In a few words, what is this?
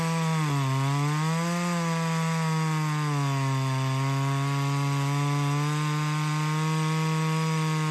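chainsaw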